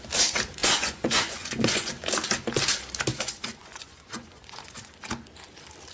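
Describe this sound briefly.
Hands pressing, stretching and kneading slime, making dense runs of small wet pops, clicks and crackles. The crackling grows loud in stretches and eases off between them.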